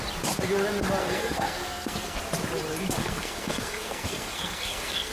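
Footsteps on a dirt trail through brush, an irregular series of sharp crunches and snaps. Near the end comes a quick run of short, high chirps.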